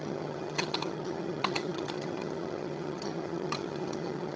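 A handful of scattered keystrokes on a computer keyboard, about five separate clicks a second or so apart, over a steady faint electrical hum.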